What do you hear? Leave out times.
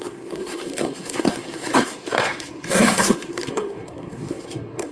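Burnt copper windings being worked out of an electric motor's stator with hand tools: irregular metallic clinks, knocks and crinkling scrapes, a few of them louder, over a faint steady hum.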